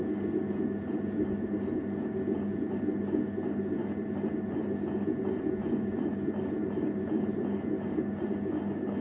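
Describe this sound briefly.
Metal lathe running at a steady speed: a constant motor and spindle hum with a few steady higher tones. The spindle turns off-centre round stock in the three-jaw chuck while a roller bump tool presses it into alignment.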